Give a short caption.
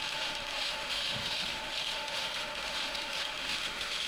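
Stepper motors of a mini drawing laser projector clicking and rattling rapidly as they jerk the scanning mirrors through the patterns, over a steady high whine.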